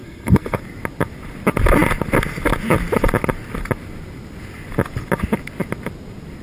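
Irregular clicks and knocks of footsteps and gear jostling as the airsoft player moves over dry ground, densest about one and a half to three seconds in, with a few more around four and a half seconds in.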